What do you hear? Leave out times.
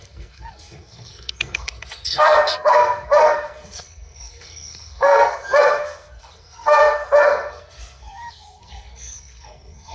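Rottweiler puppies barking in short runs of two or three barks.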